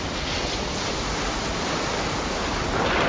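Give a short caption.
Rough, stormy sea.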